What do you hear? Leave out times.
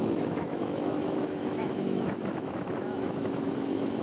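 Honda ADV 160 scooter's single-cylinder engine running under way in traffic, its pitch rising and falling as the throttle changes, with road noise.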